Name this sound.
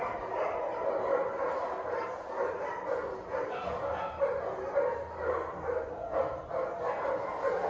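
cat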